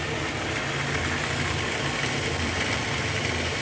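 A steady low mechanical hum with a faint hiss over it, even throughout.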